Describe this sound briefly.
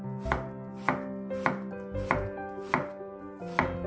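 Kitchen knife slicing a peeled apple on a bamboo cutting board.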